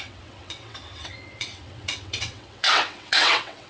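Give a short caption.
Metal spatula knocking and scraping against a large aluminium wok in many quick, irregular strokes as chicken pieces are tipped in and stirred through sautéed vegetables.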